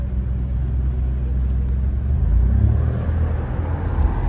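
Maserati GranTurismo's twin-turbo V6 running at low revs as the car creeps forward, a low steady drone that grows louder in the second half as it draws closer.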